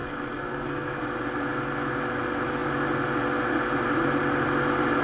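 Steady mechanical hum with a few held tones, like a motor or fan running, growing slightly louder and cutting off suddenly at the end.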